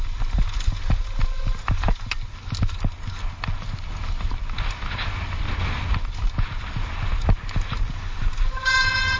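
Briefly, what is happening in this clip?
Wind buffeting an action camera's microphone over the rattle and clatter of a cross-country mountain bike ridden fast on a rough, dry dirt trail.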